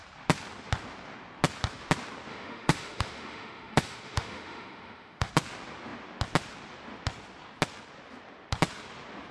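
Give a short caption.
A 36-shot 65 mm ball-shell firework battery (Kugelbombenbatterie) firing.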